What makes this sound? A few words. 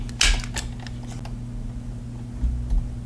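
small motor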